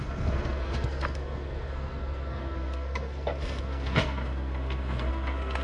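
Kubota excavator's diesel engine running steadily, with scattered metal clanks and knocks, a louder clank about four seconds in, and a thin high whine that comes and goes.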